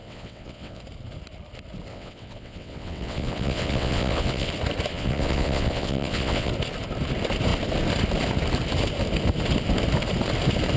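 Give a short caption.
Strong gusty wind buffeting a GoPro's microphone on a box kite flying in 20–30 mph winds.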